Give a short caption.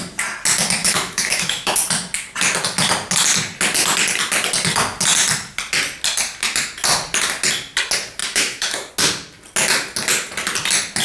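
Tap shoes striking a wooden floor: a tap dancer's rapid, uneven run of taps.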